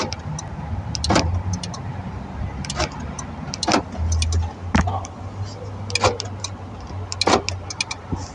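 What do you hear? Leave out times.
A series of short, sharp clicks and clunks, about nine in all.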